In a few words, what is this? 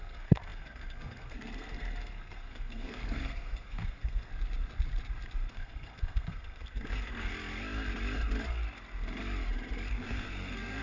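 dirt bike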